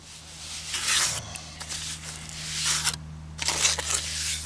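A small steel trowel scraping and pressing stiff cement mortar into holes in an old concrete foundation, in three or four rasping strokes.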